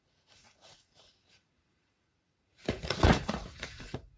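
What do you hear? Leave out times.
Handling noises from a phone camera being picked up and moved, and a cardboard box being handled.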